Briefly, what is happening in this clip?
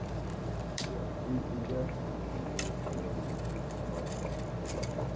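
A person quietly chewing a mouthful of donut topped with shaved chocolate, over a steady low hum.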